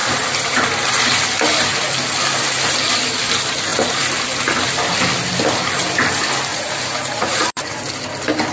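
Food sizzling in a frying pan while carrot strips and chicken in a thick masala gravy are stirred with a wooden spoon. The spoon knocks and scrapes against the pan several times.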